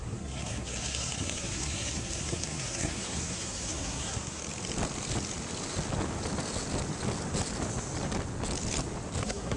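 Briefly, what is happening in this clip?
Wind buffeting the microphone of a vehicle driving at highway speed, over a steady low road and engine rumble.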